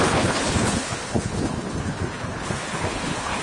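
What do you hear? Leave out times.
Small sea waves breaking and washing up on a sandy beach, the surf swelling and ebbing, with wind rumbling on the microphone. The sound shifts abruptly a few times where shots are cut together.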